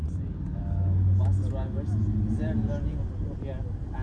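Low, steady rumble of a road vehicle's engine and tyres heard from inside while driving, with muffled voices talking over it.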